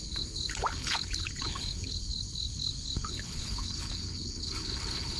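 Splashing and rustling of wet grass as a frog is hauled out of a pond on a fishing line, over a steady pulsing insect trill.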